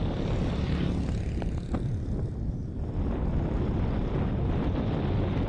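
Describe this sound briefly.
Distant freight train's locomotive running with a steady low drone, mixed with heavy wind noise on the microphone.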